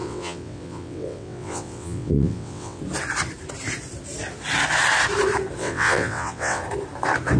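Hands handling a New Balance Fresh Foam Arishi v3 running shoe: faint rubbing and rustling, a soft thump about two seconds in, a louder brief rustle around the middle, and a run of small taps and knocks near the end.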